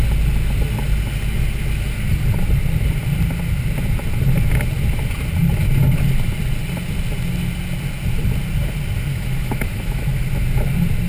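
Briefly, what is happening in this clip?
Toyota Land Cruiser FZJ80's 4.5-litre straight-six running low and steady as the truck crawls along a rough off-road trail, with scattered light knocks and rattles.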